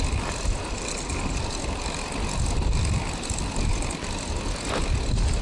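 Wind buffeting an outdoor body-worn microphone in uneven low rumbling gusts, with a single sharp click about four and a half seconds in.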